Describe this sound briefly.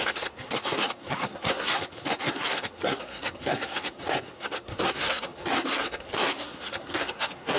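Snow shovel scraping and scooping snow and ice off a concrete floor in repeated strokes.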